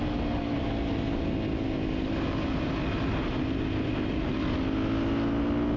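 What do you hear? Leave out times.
Dirt bike engine heard on board, running at road speed, its pitch rising and falling repeatedly with throttle and gear changes, over steady wind rush.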